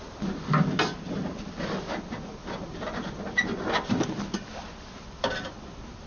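Irregular rustling of tent canvas with light clicks and knocks as a person pushes out through the doorway of a canvas tipi, handling gear.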